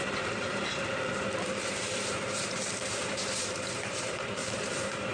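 Steady roar and hum of a commercial gas wok burner and kitchen exhaust, with a few light clinks of a metal ladle against the steel wok as jjamppong broth is stirred.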